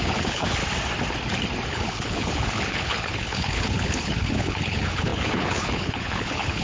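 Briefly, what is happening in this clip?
Mountain bike running fast down a dirt singletrack: wind rushing over the camera microphone and tyres rolling over dry leaves and dirt, with the bike rattling and knocking over bumps.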